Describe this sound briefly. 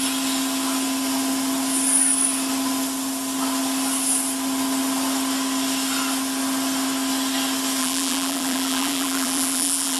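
CNC milling machine spindle running at a steady high whine while a pointed chamfering cutter machines a metal narrow-wide bicycle chainring, with a hiss underneath and short high-pitched cutting chirps now and then.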